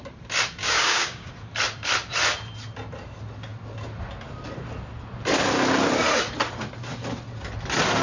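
Handheld cordless power tool cutting through a cardboard box in rasping bursts: several short cuts, then a longer one lasting over a second about halfway through, and another near the end.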